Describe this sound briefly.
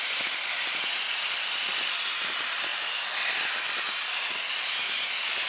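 Dry ice blasting gun spraying a jet of compressed air and dry ice pellets to clean grime off machine parts: a steady, even hiss with no breaks.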